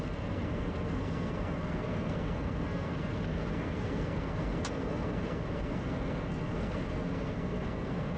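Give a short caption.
Steady road and engine noise inside a car's cabin cruising at highway speed, with a low hum underneath.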